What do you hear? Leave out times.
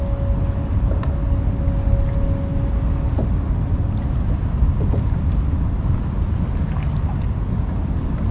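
Steady low rumble of wind on the microphone, with small waves slapping against the kayak's hull.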